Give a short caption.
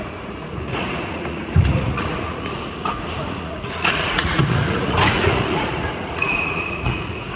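Badminton rally.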